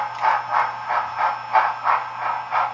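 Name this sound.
model steam locomotive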